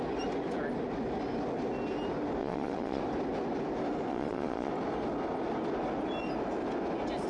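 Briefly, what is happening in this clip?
Vintage R1-9 subway cars running through a tunnel: a loud, steady rumble of wheels and traction motors on the rails, with faint brief squeals and a few clicks scattered through it.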